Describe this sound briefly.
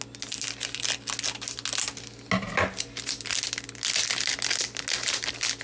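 Foil Pokémon booster pack wrapper crinkling and tearing in the hands, with cards rustling and clicking as they are handled.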